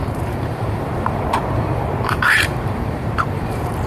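Handling of an opened can of chicken breast over a canteen cup: a few light clicks and one short scraping burst about two and a half seconds in, the loudest sound.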